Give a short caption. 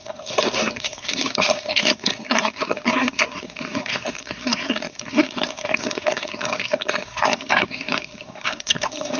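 Close-miked biting into a kielbasa sausage.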